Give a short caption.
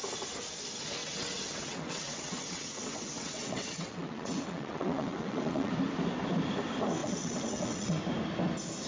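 DB class 110 electric locomotive and its Intercity coaches rolling slowly through a station.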